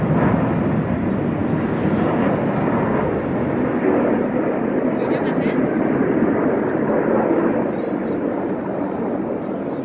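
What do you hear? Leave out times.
Jet engines of the Frecce Tricolori's Aermacchi MB-339 formation flying past overhead.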